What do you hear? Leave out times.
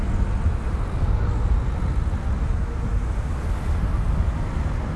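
Double-decker bus diesel engines running by the roadside: a steady low rumble.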